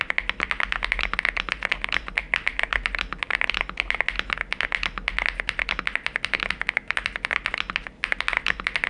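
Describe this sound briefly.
Steady fast typing on a Zoom 75 mechanical keyboard fitted with KTT Hyacinth linear switches and XDA-profile PBT keycaps: a dense run of keystrokes.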